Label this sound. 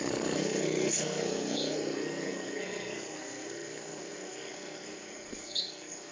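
vehicle engine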